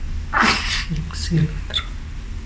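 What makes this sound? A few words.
baby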